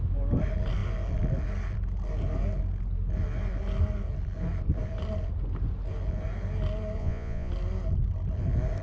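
Steady low rumble of the boat's outboard engines, with wind on the microphone. Over it, a wavering whine comes and goes several times in stretches of one to three seconds.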